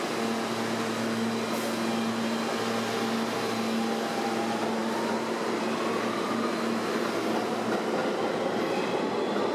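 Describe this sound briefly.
R160B Siemens subway train pulling out of the station.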